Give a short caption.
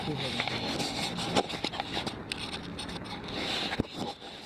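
Small wet wood fire crackling with sharp pops as gasoline is poured onto it from a plastic gas can, with a few brief louder hissing swells.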